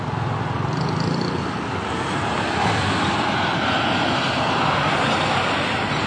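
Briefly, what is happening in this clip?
Heavy lorry driving past.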